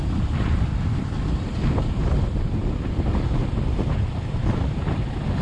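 Wind buffeting the action camera's microphone on a moving motorbike: a loud, steady noise that sits mostly low, with the bike's engine buried under it.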